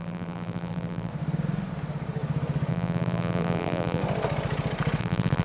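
Motorcycle engine running under way with a steady, pulsing note that rises slightly about one and a half seconds in.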